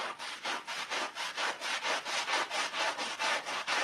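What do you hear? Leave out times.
A stiff-bristled hand scrub brush scrubbing a wet, soapy rug pile in rapid back-and-forth strokes. The strokes stop briefly a few times.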